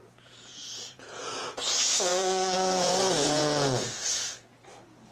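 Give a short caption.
A person's long, loud, groaning breath out, like a yawn or sigh, after a short breath in.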